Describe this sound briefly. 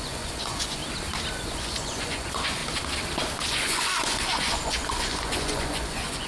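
Tennis balls struck by rackets in a doubles rally: a series of short sharp pocks.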